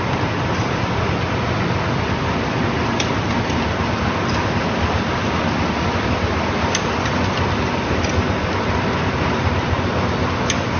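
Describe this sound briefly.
Full-auto baby wet wipe production line running.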